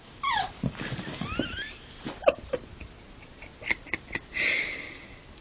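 Small dogs play-fighting: a high whine that falls in pitch, then rising whimpers and a couple of short yips, with scuffling noises in between.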